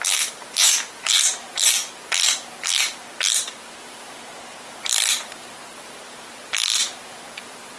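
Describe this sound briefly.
Flat-blade screwdriver tip scraping along the edge of a knife handle where the steel tang meets the wooden scales, in short, sharp strokes.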